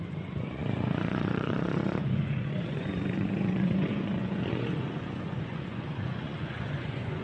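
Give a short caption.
Engine noise from nearby motor traffic.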